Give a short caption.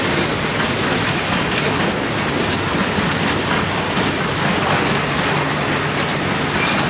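Freight train cars rolling past, hoppers and a refrigerated boxcar: a steady rumble with the clatter of steel wheels over the rail joints.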